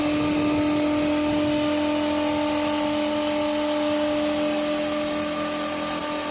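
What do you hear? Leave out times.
Spindle of an EagleTec ET-1500HW CNC wood router whining steadily as a long end mill cuts a curve through 90 mm thick solid wood, with the rough noise of the cut under the whine.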